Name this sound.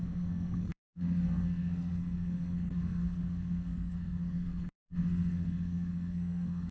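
machine hum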